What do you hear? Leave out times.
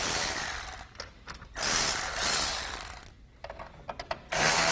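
Cordless electric ratchet with a 10 mm socket spinning out bolts.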